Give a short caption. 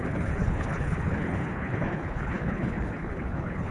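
Steady rush of wind and airflow over the microphone of an FPV-Raptor 1600 RC plane's onboard camera in flight, swelling and easing with the gusts.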